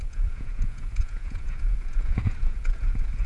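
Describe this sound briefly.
Mountain bike rolling over a rough dirt track: wind buffeting the microphone as a low rumble.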